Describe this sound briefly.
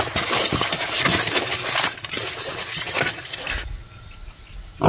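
Pigs grunting.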